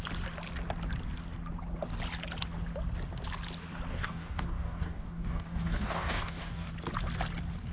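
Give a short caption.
Wind buffeting the microphone in a steady low rumble, with water lapping and splashing against a kayak hull in short washes of hiss and a few small knocks.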